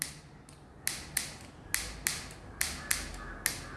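Whiteboard marker and its plastic cap handled in the fingers, giving a string of sharp, irregular clicks, roughly three a second.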